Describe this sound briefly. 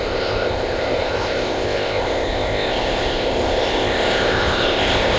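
Turkish Airlines Airbus A320neo's jet engines on approach to land: a steady rush of engine noise with a thin steady whine, growing slowly louder as the airliner comes in.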